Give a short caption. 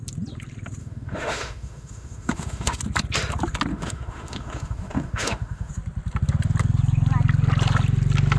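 Water sloshing and splashing close to a small wooden boat, with a man swimming alongside and a gill net being handled.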